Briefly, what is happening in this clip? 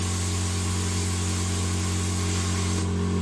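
Ideal Praktik 40 air plasma cutter cutting through 10 mm steel flat bar: a steady, loud hiss of the plasma arc and air over a constant hum.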